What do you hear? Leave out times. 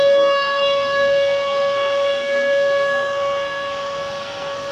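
Outdoor tornado warning siren sounding one steady held tone.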